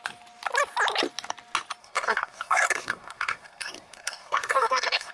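Metal levers clicking and knocking against an aluminium electric-unicycle rim as a tyre bead is pried over it, with the rubber bead squeaking in a few drawn-out squeals that fall in pitch.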